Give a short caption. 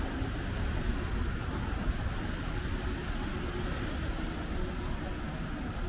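Street traffic on a rain-wet road: cars passing with a steady tyre hiss.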